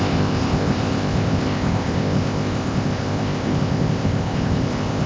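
Steady low background hum of machinery, even throughout with no distinct events.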